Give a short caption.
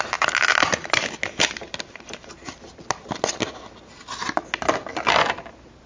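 Thin plastic toy wrapper crinkling and tearing as it is pulled open by hand, in two bursts of crackling with scattered small clicks between them.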